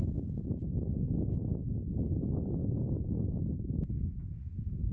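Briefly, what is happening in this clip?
Strong wind buffeting the microphone in a steady, gusting rumble.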